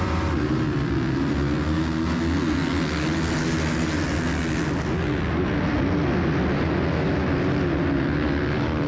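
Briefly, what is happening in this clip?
Motocross bike engines running loudly, heard close up.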